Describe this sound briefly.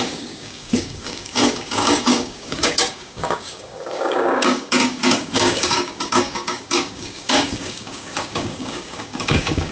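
Phillips screwdriver working the screws of a 92 mm rear case fan in a steel PC chassis: scattered small metallic clicks and ticks.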